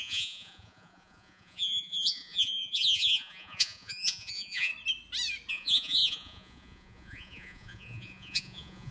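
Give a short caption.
Oriental magpie-robin (kacer) singing loudly in fast bursts of chirps, trills and whistled notes.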